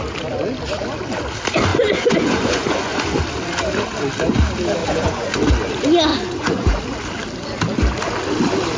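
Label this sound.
water splashing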